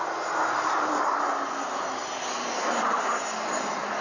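Blue Angels F/A-18 Hornet jets flying overhead in a four-ship formation, their jet engines making a loud, steady rushing roar. A low tone in it slowly falls in pitch as the formation pulls away.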